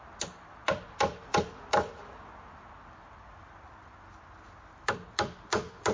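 Hammer driving nails to fix small spacers to the floor joists, holding the insulation in place: a run of six strikes, a pause of about three seconds, then seven more strikes at about three a second.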